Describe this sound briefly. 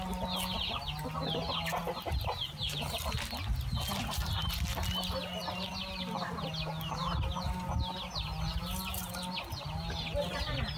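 Chickens clucking repeatedly in the background, with scattered sharp crackles and pops from a small twig-and-straw fire burning under a metal grill.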